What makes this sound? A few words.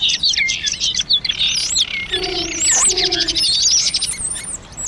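birds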